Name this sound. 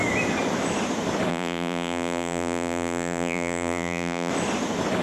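bird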